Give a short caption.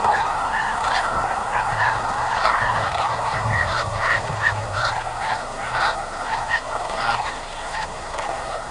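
Flock of lesser sandhill cranes calling.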